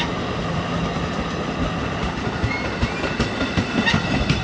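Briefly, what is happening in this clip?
New Jersey Transit double-deck passenger cars rolling past, wheels rumbling steadily on the rail with light high-pitched wheel squeal.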